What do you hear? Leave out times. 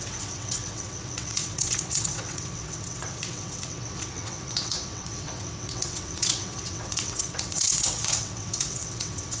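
Ringneck parakeets cracking and nibbling peanuts with their beaks.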